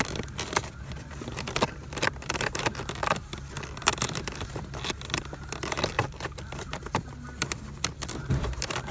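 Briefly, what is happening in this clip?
A new pleated paper cabin filter being pushed and worked into the plastic pollen-filter housing of a Corsa D, making irregular scraping, rustling and clicking.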